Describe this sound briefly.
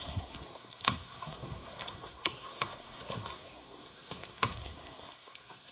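Wooden spoon stirring chicken pieces in liquid in a stainless steel pot, with wet sloshing and irregular knocks and scrapes against the pot, a few of them louder.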